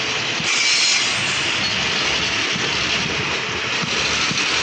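Indian Railways passenger coaches rolling past close by: a steady rush of steel wheels on rail, with irregular low thumps as the wheels cross rail joints.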